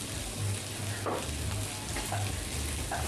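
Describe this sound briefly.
Food frying in a pan on a gas hob, with a steady sizzle.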